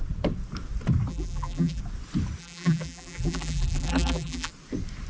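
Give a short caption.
Water slapping and knocking lightly against a fishing kayak's hull at irregular intervals, over a low rumble of wind on the microphone.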